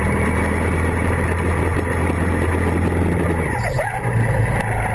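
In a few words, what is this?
go-kart engine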